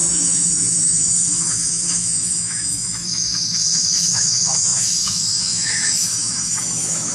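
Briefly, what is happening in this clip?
A steady, high-pitched chorus of insects shrilling without a break.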